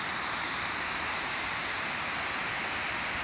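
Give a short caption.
Large mountain waterfall cascading down a rock face: a loud, steady rush of falling water.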